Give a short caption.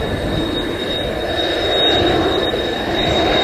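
Kawasaki T-4 jet trainer's twin F3 turbofans running as it rolls along the runway: a steady high-pitched whine over a continuous rushing roar, swelling and easing slightly as it passes.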